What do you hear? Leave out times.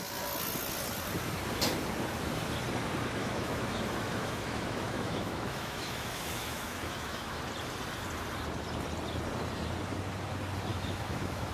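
Steady road traffic.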